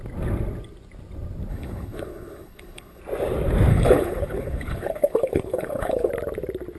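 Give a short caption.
Muffled underwater water noise through a submerged camera's waterproof housing.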